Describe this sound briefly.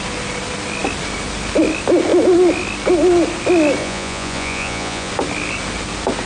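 An owl hooting in two runs of several hoots.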